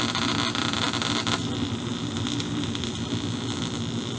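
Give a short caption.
AC TIG welding arc on an aluminum cylinder-head fin: a steady electrical hum with hiss, set at about 45 amps. It breaks off briefly a few times as the arc stops and restarts.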